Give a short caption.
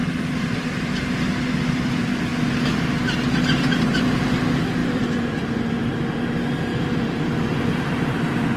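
Fendt 828 Vario tractor's six-cylinder diesel engine working under load as it pulls a Horsch Terrano 5 FX cultivator through stubble.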